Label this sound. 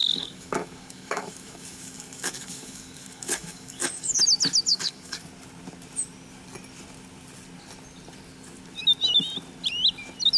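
bird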